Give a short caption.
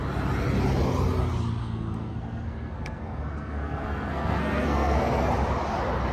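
Road traffic: cars passing one after another, each swelling and fading, some with an engine note that falls in pitch as it goes by.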